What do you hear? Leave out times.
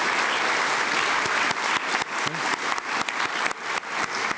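Audience applauding.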